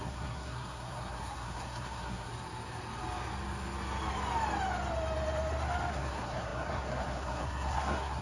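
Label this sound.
SUV engine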